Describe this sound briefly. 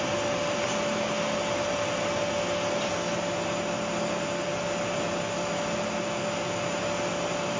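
Mitsubishi Heavy Industries µV1 micro milling machine running: a steady whirring hiss with several steady tones.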